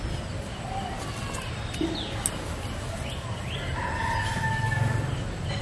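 A rooster crowing once, about four seconds in, with a few short falling bird chirps over a steady low background.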